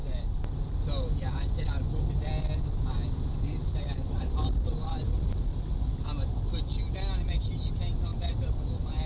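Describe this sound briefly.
Car cabin road and engine noise, a strong steady low rumble while the car is driving, with a man's muffled voice talking over it.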